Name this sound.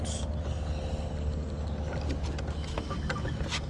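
hand tools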